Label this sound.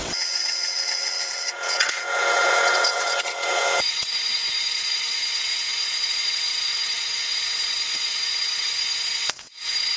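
MIG welder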